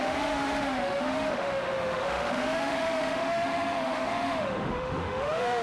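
Brushless motors and propellers of a QAV-R 220 FPV racing quadcopter whining loudly in flight. The pitch wavers up and down with the throttle, drops sharply about four and a half seconds in as the throttle is cut, then climbs back.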